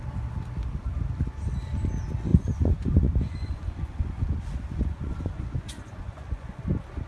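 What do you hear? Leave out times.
Low, irregular rumbling and thumping on a handheld phone's microphone as it is carried along on foot, the kind of noise left by wind and handling.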